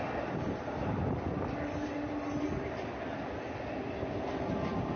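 Indian Railways passenger train coaches rolling past on a nearby track, a steady rumble of wheels on rail with brief high-pitched wheel squeals coming and going.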